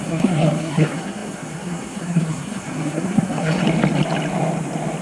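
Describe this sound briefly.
Water moving around a submerged camera.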